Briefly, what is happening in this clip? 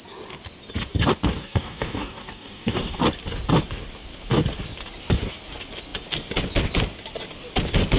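Steady, high-pitched chorus of insects such as crickets.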